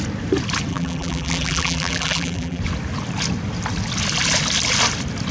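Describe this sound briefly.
A live tilapia flopping on dry grass out of the water.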